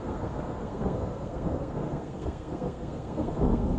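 Rolling thunder from a thunderstorm, a long rumble that swells and is loudest shortly before the end.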